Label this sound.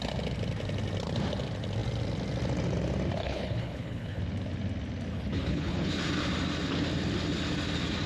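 motorcycle engine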